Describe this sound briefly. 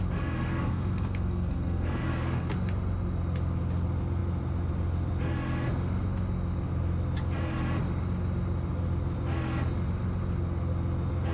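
Motor vehicle engine running steadily, a continuous low hum.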